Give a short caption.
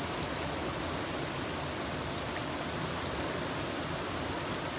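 Small two-tiered river waterfall, water pouring steadily over rock ledges into the pool below: a constant, even rush of water that never lets up.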